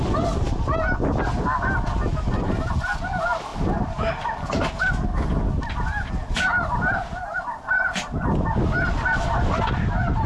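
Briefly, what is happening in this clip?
A dense chorus of snow goose calls: many short, overlapping yelps, over a steady low rumble with a few sharp clicks and rustles.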